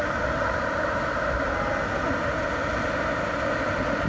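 Waterfall pouring over granite ledges: a steady, even rush of falling water.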